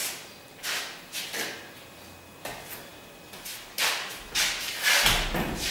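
Marker strokes on a whiteboard, a run of short scratchy sweeps. About four seconds in comes a louder, longer scraping and handling noise with a low rumble under it.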